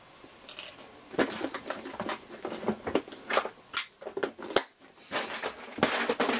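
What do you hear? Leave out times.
Workbench handling noise.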